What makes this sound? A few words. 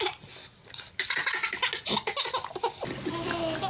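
baby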